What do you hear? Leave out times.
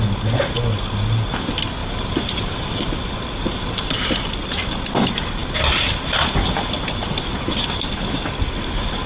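Scattered light clicks and small knocks from a Colt 1860 Army cap-and-ball revolver being handled as lead balls are loaded into its cylinder chambers.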